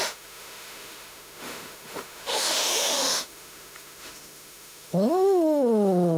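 Siamese kitten hissing twice in short sharp bursts, then giving a drawn-out growl near the end that rises, drops and settles into a low steady pitch. It is a possessive warning over a toy he won't give up.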